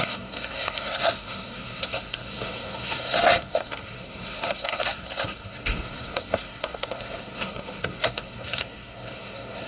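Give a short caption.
Irregular clicks, taps and rustling from a small homemade model tank being handled: its printed plastic turret turned by hand and the model with its aluminium chassis picked up and moved about.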